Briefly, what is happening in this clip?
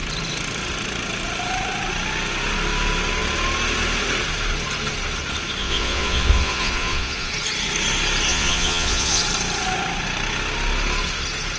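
Go-kart engines running on an indoor track heard from on board, the pitch rising and falling as the throttle opens and closes through the corners.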